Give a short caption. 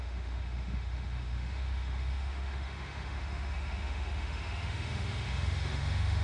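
Diesel engine of a large truck-chassis motorhome running as it pulls out and drives past, with a high whine that rises and falls.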